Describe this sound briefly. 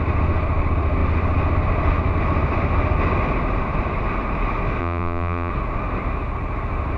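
Steady riding noise from a Honda NC750X DCT motorcycle at city speed: low wind rumble with the 745 cc parallel-twin engine running underneath.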